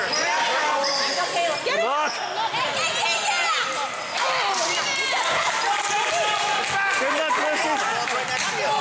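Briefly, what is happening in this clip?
Basketball game sounds on a hardwood gym floor: a ball bouncing and players running, with many overlapping voices of players and spectators calling out.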